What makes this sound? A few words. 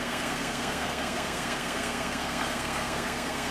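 fire engine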